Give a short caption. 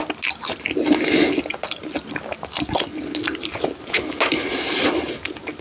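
Close-miked chewing and crunching of fried potatoes and grilled meat, with wet mouth sounds.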